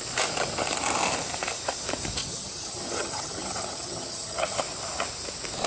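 Small plastic skateboard rolling over rough asphalt, with irregular clicks and scuffs from the wheels and a child's shoe pushing off the road. A faint steady insect hum sits high underneath.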